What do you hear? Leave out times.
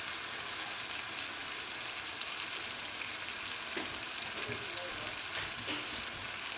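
Rajma curry sizzling in a non-stick frying pan on a gas stove with water just added.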